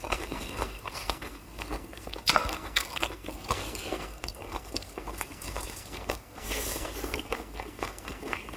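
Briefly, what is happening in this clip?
Several people biting and chewing fresh leaf wraps of lettuce and other raw greens with rice and duck bulgogi: close, wet chewing with frequent crisp leafy crunches.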